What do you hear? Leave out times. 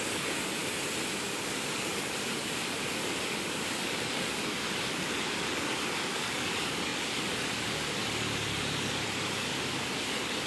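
A swollen, muddy river in flood after an hour of heavy rain.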